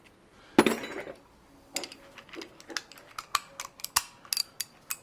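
Metal hand tools being handled: a loud clatter about a second in, then a run of sharp, irregular clinks.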